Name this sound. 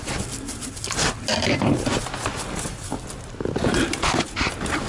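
fish flapping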